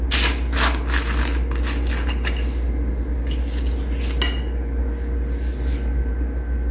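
Small plastic glitter jar being opened by hand: the screw cap twisted off with a quick run of clicks and scraping, then single sharp plastic clicks as the cap and insert are handled.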